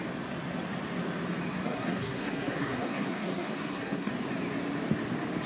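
Busy city street at night: steady traffic noise with the voices of passers-by, and two short sharp clicks near the end.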